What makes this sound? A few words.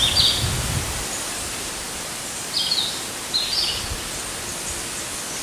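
bird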